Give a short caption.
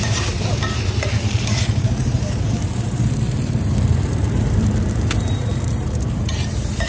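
Food sizzling on a hot tawa griddle as it is stirred.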